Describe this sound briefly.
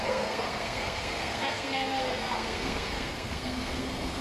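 Steady hum and rush of running factory machinery, even throughout, with faint voices in the background.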